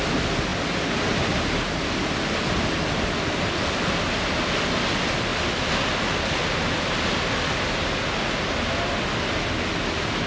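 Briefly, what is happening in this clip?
A harbour ferry's wake rushing and churning behind the stern, mixed with wind buffeting the microphone, a steady noisy rush.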